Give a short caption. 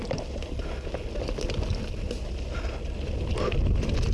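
Mountain bike rolling fast down a rough dirt trail: tyres crunching over dirt and stones, with many clicks and rattles from the bike, and wind rumbling on the microphone.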